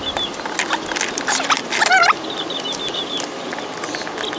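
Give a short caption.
Scattered light clicks and taps from hands working the trolling motor's plastic connectors and curly cable. Birds chirp outdoors throughout.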